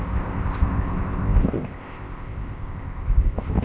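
Car driving: a steady low rumble of engine and road noise inside the car, with brief knocks near the middle and just before the end.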